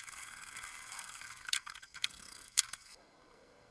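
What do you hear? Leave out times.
Hand tools working on a car's coil-spring strut and its spring compressors: a run of metal scrapes, rasps and clicks.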